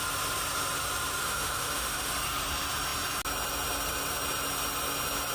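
Intex Quick-Fill electric air pump running steadily, blowing air to inflate an air mattress, with a brief dip about three and a half seconds in.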